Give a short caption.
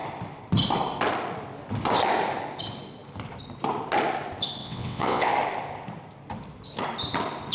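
Squash rally.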